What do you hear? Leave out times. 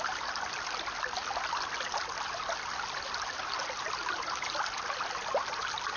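Water flowing through reeds in a shallow stream: a faint, steady trickle with many small ticks.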